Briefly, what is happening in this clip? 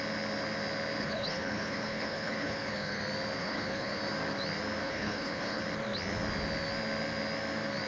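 MJX X600 hexacopter's motors and propellers whining steadily in hover, heard from the drone's own camera.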